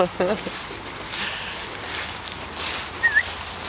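A man laughs briefly at the start, then footsteps swish steadily through long pasture grass. A single short high chirp sounds near the end.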